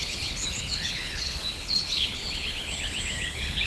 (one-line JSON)
{"title": "Unnamed Road, Taunusstein, Deutschland - Märzcamp 2019", "date": "2019-03-24 05:42:00", "description": "Frühmorgendliche Vogelstimmen in der Nähes der Quelle der Walluf", "latitude": "50.10", "longitude": "8.12", "altitude": "450", "timezone": "Europe/Berlin"}